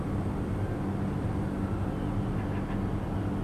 Brighton - Early Morning Seagulls
Seagulls, an early morning natural alarm clock